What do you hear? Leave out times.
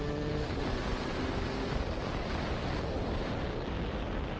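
KTM 200 EXC two-stroke enduro motorcycle being ridden, its engine nearly buried under heavy wind noise on the helmet-mounted microphone.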